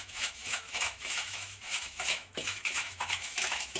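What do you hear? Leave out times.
A spoon beating and scraping against a plastic mixing bowl in rapid strokes as margarine and sugar are creamed by hand for a cake batter, with a couple of brief pauses.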